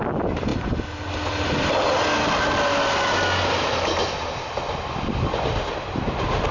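Kanto Railway diesel railcar KiHa 2202 passing close by. Its engine and wheel noise rise to a peak with a high, slightly falling whine about one and a half to three and a half seconds in, then fade with wheels clacking over the rail joints as it moves away.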